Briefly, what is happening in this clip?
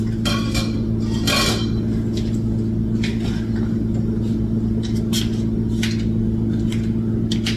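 Scattered light clicks and taps of fruit pieces dropping into a clear plastic blender cup.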